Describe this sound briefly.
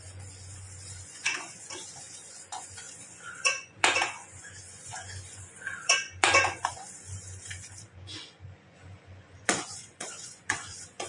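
Metal spoon clinking and scraping against the inside of a stainless steel pot while stirring jaggery melting into a syrup, in irregular bursts of sharp clinks.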